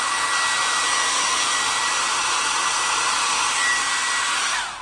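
Handheld hair dryer blowing steadily, a thin whine over the rush of air. It is switched off about four and a half seconds in, the whine falling as the motor winds down.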